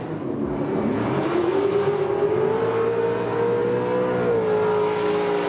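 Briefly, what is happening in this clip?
Drift cars' engines held at high revs through a slide.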